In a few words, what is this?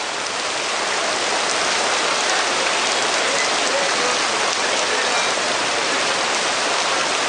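rain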